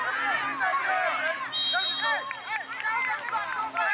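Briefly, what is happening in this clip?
Many high voices shouting and yelling over each other, from the sideline crowd and players at a youth football game.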